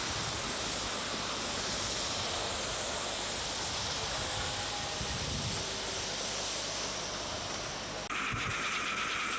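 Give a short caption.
Miniature live-steam locomotives running on a ridable track.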